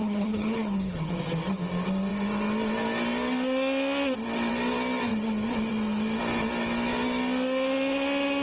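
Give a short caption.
Skoda Fabia S2000 rally car's four-cylinder engine heard from inside the cabin at full stage pace. It revs high, climbing and falling with the gear changes, and drops sharply several times as the car brakes for corners.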